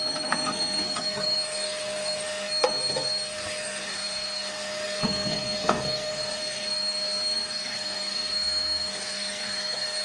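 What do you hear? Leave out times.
Ribimex Cenerall 1000 W ash vacuum running steadily, a deafening motor noise with a high whine, while its metal nozzle sucks ash out of a pellet stove's burn pot. Scattered clicks and knocks come as the nozzle works against the metal.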